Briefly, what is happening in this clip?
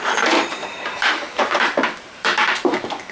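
Rubber bottom cover of a Technics 1200 turntable being handled and fitted onto the chassis, with the cords pushed through its holes: irregular clicks, taps and rubbing.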